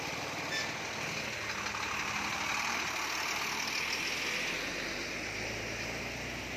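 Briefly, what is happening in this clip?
Highway traffic passing close by one vehicle after another: the engines and tyres of trucks, cars and a motorcycle tricycle.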